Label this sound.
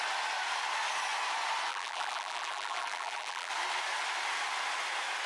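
applause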